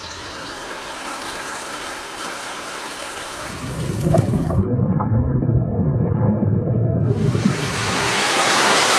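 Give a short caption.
Forest ambience with birds chirping in quick runs of short, falling calls.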